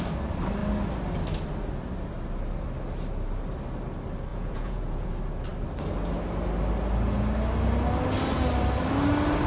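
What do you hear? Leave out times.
Volvo B7TL double-decker bus heard from inside the saloon: the diesel engine's low rumble under a steady hoover-like whine.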